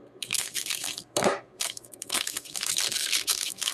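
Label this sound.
card pack wrapper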